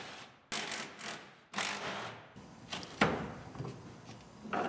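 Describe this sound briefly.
Short clatters, scrapes and knocks of metal parts and tools as a bracket is unbolted from a pickup's bed rail and the rail is lifted off the bed side.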